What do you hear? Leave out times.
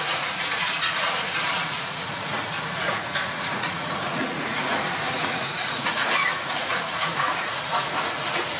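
High-reach demolition excavator crushing the concrete wall of a silo: a steady run of crunching, clattering rubble and falling debris over the low, steady sound of the machine's diesel engine.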